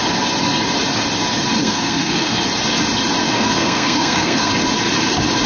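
Beef pan-frying on the stove, a steady sizzling hiss.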